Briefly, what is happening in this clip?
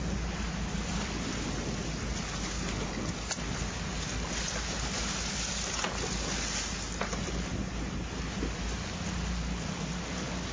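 A boat under way: a steady rush of wind and water spray along the hull, over a low, steady engine drone.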